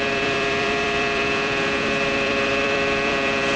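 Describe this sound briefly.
Steady electric hum with several held tones from a hydraulic compression testing machine running as it loads a concrete column before failure.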